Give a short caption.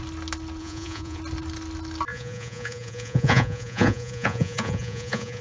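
Whole raw shrimp sizzling and crackling in hot garlic butter in a nonstick frying pan, with a wooden spatula knocking and scraping against the pan as they are stirred.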